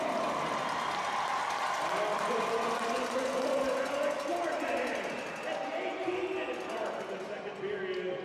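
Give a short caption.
Echoing voices in a large ice-hockey arena: crowd chatter and a public-address voice carrying through the hall during the lull after a goal.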